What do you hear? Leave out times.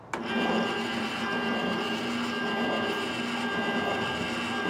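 Electric rotisserie motor turning a homemade perforated stainless-steel coffee-roasting drum in a gas barbecue.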